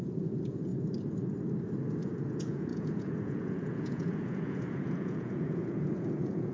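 Blizzard wind blowing steadily with a deep rush, swelling in a gust through the middle, over scattered sharp crackles of a wood fire.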